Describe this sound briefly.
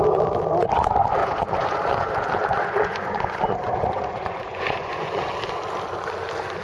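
Boat engine droning, heard underwater along with water rushing.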